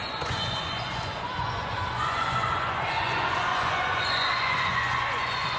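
Echoing noise of a busy volleyball gym: many voices chattering and calling in a large hall, with the thuds of volleyballs bouncing on the hard court floor.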